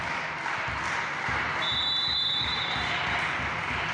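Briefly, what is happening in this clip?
A volleyball bounced several times on a sports-hall floor before a serve, with voices echoing in the hall.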